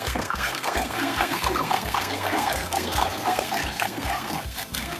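Muddy water splashing and sloshing in a plastic tub as a plastic toy animal is swished and rubbed clean in it.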